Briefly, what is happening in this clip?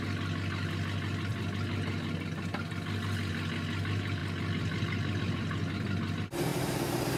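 Ski boat's engine idling steadily, an even low hum.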